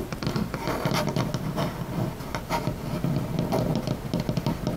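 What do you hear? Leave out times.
Long fingernails and fingertips tapping and scratching on a wooden tabletop: quick, irregular taps mixed with scraping strokes of the nails across the wood grain.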